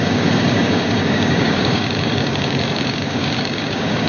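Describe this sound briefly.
Single-engine propeller plane's engine and propeller running steadily, heard from inside the cockpit with rushing air noise. The sound grows a little louder.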